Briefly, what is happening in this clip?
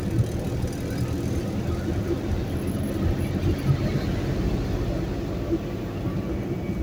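Car driving on a road, heard from inside the cabin: a steady low engine and tyre rumble.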